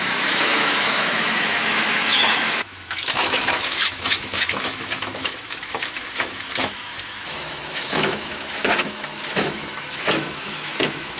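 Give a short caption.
Cut slices of sour fruit pouring out of a plastic basket onto a heap: a dense clatter of many small pieces landing.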